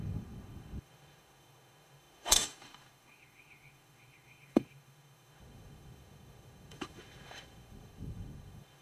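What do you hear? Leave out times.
Golf club striking a ball.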